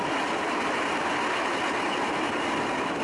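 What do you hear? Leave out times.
Zillertalbahn narrow-gauge diesel railcar running along the track, heard from on board. It makes a steady, even running noise with a faint steady tone underneath.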